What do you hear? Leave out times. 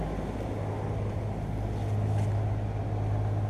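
Large commercial heat pump outdoor units running in heat mode.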